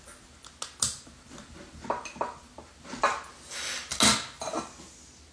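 Hand brayer rolled over an overglaze decal on a glazed ceramic plate, pressing it flat: light, scattered clicks and knocks of the roller and plate, the sharpest a little after four seconds in.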